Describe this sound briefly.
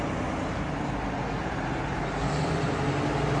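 Classic muscle cars and a hot rod driving slowly past one after another, their engines running at low speed.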